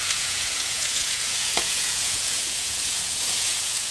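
Diced tomatoes and zucchini sizzling in hot olive oil in a wide steel paella pan, a steady hiss, with one sharp clink of the spatula against the pan a little under two seconds in.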